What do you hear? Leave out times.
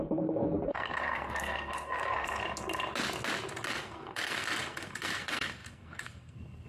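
Glass marbles rolling and clattering down a wooden marble run, knocking against wooden pegs and each other in a fast, irregular run of clicks.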